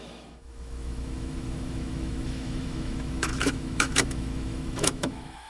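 A small electric motor running with a steady hum, with several sharp clicks in the second half; it stops shortly before the end.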